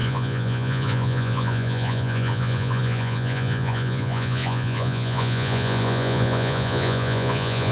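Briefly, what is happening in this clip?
Top-loading washing machine filling with water: a steady trickle of water into the tub over a steady low hum, with small crackles.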